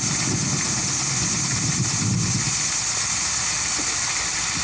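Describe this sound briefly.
Steady rain falling.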